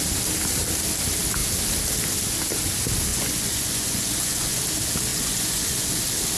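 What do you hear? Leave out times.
Very heavy sleet falling: a steady hiss of ice pellets striking the snow-covered surfaces, with scattered small ticks of single pellets.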